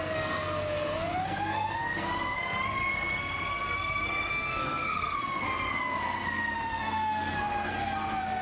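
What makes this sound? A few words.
siren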